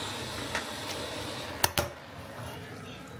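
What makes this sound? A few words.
frying rice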